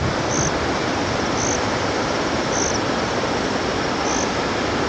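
Steady rushing of a flooded river in spate, with short high chirps repeating about once a second.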